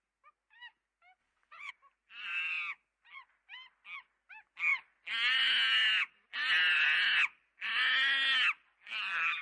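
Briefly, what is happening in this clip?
Ducklings peeping in many short, arching calls.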